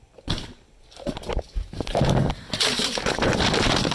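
Close crinkling and rustling handling noise. It starts as a few scattered rustles and becomes a dense, continuous crinkle about two seconds in.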